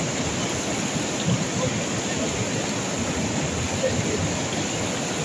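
Fast-flowing whitewater river rushing steadily over rocks and rapids.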